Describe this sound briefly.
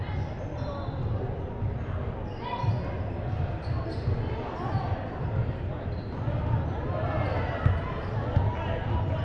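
Chatter of many voices in a large gym during a break in play, with a basketball bouncing now and then on the hardwood floor.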